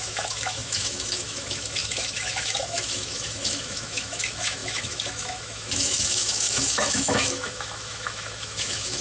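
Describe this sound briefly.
Kitchen faucet running steadily into a stainless steel sink while mugs are rinsed by hand, with water splashing off them. A few sharp clinks and knocks of crockery against the sink.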